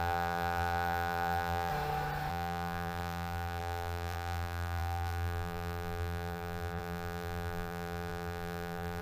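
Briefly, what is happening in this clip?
A 1.5-horsepower Pentair SuperFlo variable speed pool pump running steadily at about 1700 RPM, a constant motor hum and whine.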